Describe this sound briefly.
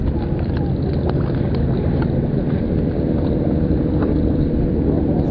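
Steady low drone of distant engines.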